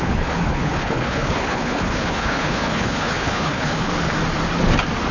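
Steady rushing road and wind noise of a moving vehicle, with a faint low hum underneath and wind buffeting the microphone.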